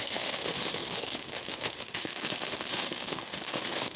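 Small plastic zip bags of diamond painting drills crinkling as they are handled: a dense, continuous run of crackles.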